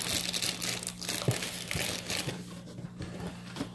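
A dog crunching and chewing dog biscuits: a dense crackling that fades out about two and a half seconds in, with one sharp knock about one and a half seconds in.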